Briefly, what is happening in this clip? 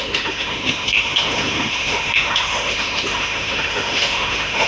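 Kothimbir vadi pieces frying in hot oil in a kadhai.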